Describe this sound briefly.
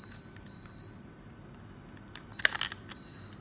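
Midea ceiling cassette air conditioner's indoor unit giving short, high beeps, about ten at irregular spacing, each acknowledging a button press from its remote, over a low steady hum. A few sharp clicks come between them.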